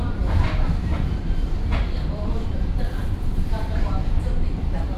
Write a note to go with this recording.
Coastal Line (TRA), from Longjing Station station to Shalu Station